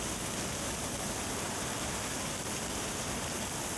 Tempelhofer Feld, Berlin, Deutschland - snow storm
heavy snow storm over Berlin today, the sound of wind and snow on dry leaves.
(SD702, AT BP4025)